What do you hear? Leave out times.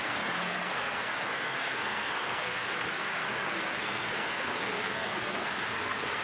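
O gauge model trains rolling on three-rail track with plastic roadbed: a steady rushing rattle of wheels and motors that does not let up.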